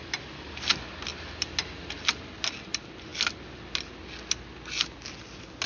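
Two-way ratcheting angle-adjustment hinge clicking as its metal arm is worked by hand: a run of sharp, irregular clicks, about two a second. Each click is the hinge stepping forward once its load is released; under load it locks and stops.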